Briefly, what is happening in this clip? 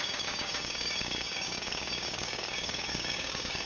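Pneumatic jackhammers hammering rapidly, breaking up an old road surface.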